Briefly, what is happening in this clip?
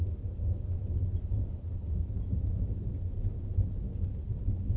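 Thunder rumbling.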